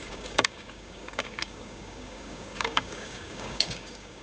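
Scattered light clicks and taps, about six in all, as the pieces of a small flat-pack craft box are handled and set on a work table.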